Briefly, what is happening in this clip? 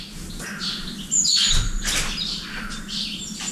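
Small birds chirping and calling in bare winter trees, many short high calls overlapping throughout. A few sharp knocks cut through.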